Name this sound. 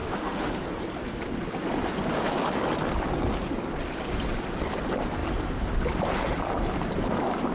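waves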